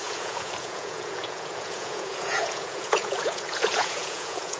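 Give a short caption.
Sea kayak being paddled through calm water.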